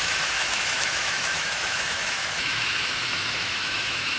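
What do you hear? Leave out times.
00 gauge model trains running on the track.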